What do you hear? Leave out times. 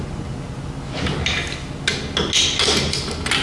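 Socket ratchet clicking in several short runs as the cylinder base bolts are snugged up.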